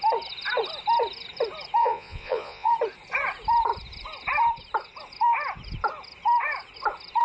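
Recorded bird call played as a lure through a horn loudspeaker: a short call dropping in pitch, repeated evenly about twice a second, with a fast, regular high chirping behind it.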